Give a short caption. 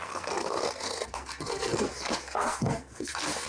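Large cardboard box being slit open and its flap pulled back, with irregular scraping, rustling and crackling of cardboard and of the thin foam sheet wrapped over the mirror inside.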